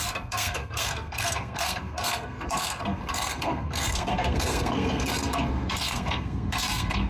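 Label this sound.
ratchet wrench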